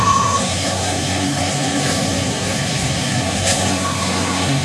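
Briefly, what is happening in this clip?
Motorized street litter-vacuum vehicle running steadily, its engine and suction fan giving a loud even drone.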